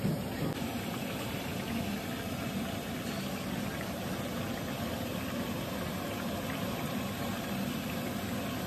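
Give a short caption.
Steady roar of an LPG burner firing under a large iron kadai of oil while kachoris fry in it.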